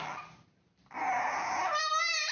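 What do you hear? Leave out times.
Dogs whining and yipping in a run of short cries that slide up and down in pitch, with a few short barks.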